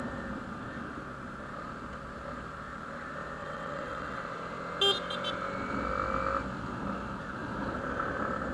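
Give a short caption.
Motorcycle engine running at a steady cruise with wind and road noise.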